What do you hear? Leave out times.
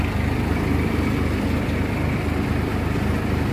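Farmtrac 45 tractor's diesel engine running steadily under load, driving a Punjab multi-crop basket-type thresher.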